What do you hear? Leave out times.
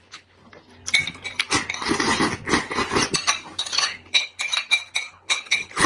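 A metal spoon clinks and scrapes against a ceramic bowl, some clinks ringing briefly, between loud slurping and wet chewing of mouthfuls of food in chili oil. The bowl is set down on the wooden table.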